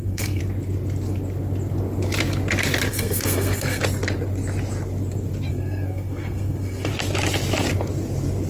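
Footsteps of a person walking on asphalt and concrete, heard as scattered clusters of short clicks and scuffs over a steady low hum, with a couple of faint bird chirps.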